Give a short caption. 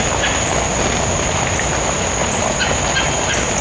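Steady high-pitched insect chorus over a low rumbling background, with scattered faint clicks.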